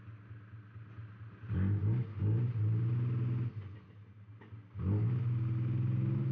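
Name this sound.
truck engine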